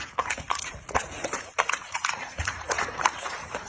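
Dog eating from a bowl close to the microphone: quick, irregular crunching, chewing and lip-smacking clicks, several a second.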